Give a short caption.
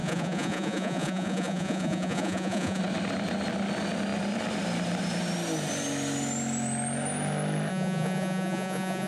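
Semi truck diesel engine under full load pulling a weight sled.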